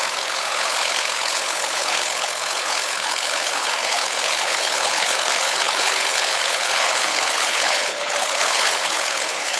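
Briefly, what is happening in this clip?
Supercharged engine of a two-wheel-drive pulling truck idling steadily while it moves slowly on the dirt track, with no revving.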